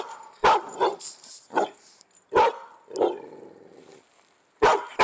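Pit bull puppy barking, about seven sharp barks in quick succession, a pause of over a second, then two more barks near the end.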